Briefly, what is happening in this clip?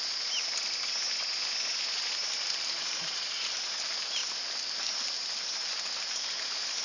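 Steady rain falling: an even hiss with scattered faint drop ticks, over a constant high-pitched whine.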